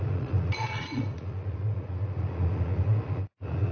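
A metal pot lid clinks against a stainless-steel wok about a second in, ringing briefly as the wok is covered. A steady low hum runs underneath.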